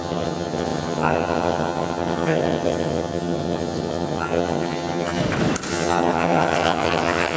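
Voices calling out over the murmur of a large hall. About five and a half seconds in, an audience starts applauding and cheering.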